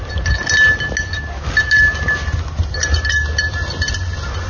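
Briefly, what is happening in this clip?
Bird dog's collar bell jingling at irregular moments, one bright ringing pitch struck again and again as the dog moves through the cover.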